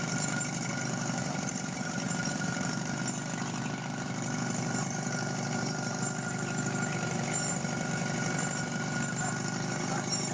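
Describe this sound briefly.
YSP45 pneumatic stoper rock drill running: a steady, rapid mechanical rattle.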